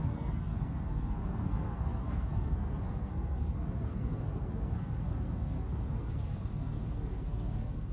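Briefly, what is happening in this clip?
Low vehicle engine and road rumble heard from inside a car inching forward in slow traffic.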